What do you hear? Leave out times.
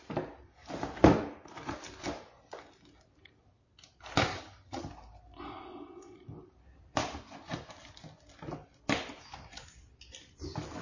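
Cardboard shipping box being opened by hand.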